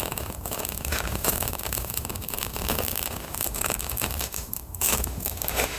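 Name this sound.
match flame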